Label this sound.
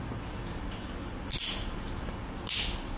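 plastic ball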